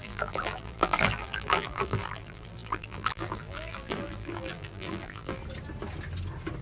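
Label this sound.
running water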